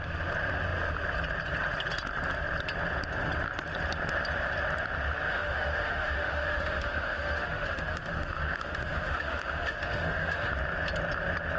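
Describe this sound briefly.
IMCA Modified dirt-track race car's V8 engine running hard at a steady pitch while racing, heard loud from inside the cockpit.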